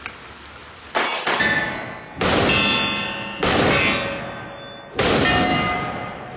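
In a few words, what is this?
pistol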